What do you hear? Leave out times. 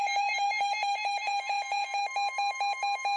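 Weather alert radios sounding their warning alarm: a loud, rapid run of evenly spaced high beeps.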